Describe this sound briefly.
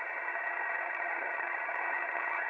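Kenwood TS-450S HF transceiver's speaker giving out 20-metre band noise in USB as the tuning knob is turned, with whistles sweeping in pitch and garbled sideband voices sliding through.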